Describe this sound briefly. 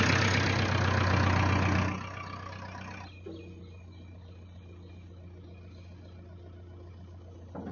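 JCB 3DX backhoe loader's diesel engine being started on the key.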